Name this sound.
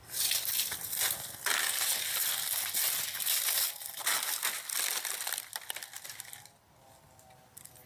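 footsteps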